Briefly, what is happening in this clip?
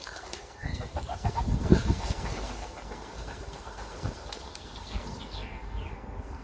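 Young racing pigeons' wings flapping in irregular bursts as the birds fly about and land.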